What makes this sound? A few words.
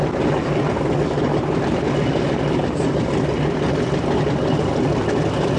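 aircraft engine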